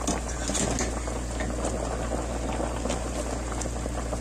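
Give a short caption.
Water bubbling at a boil in a stainless steel pot of cauliflower florets, with scattered light clicks.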